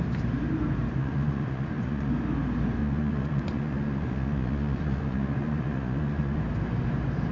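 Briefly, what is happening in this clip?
Interior of a JR Central N700A Shinkansen train pulling out of a station and gathering speed: a steady low rumble with a faint hum, growing gradually louder as the train speeds up, with a few faint clicks.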